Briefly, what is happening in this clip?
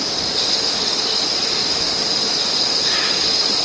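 Outdoor ambience of insects singing.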